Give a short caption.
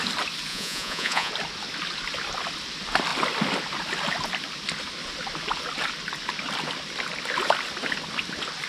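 Someone wading through a shallow ford.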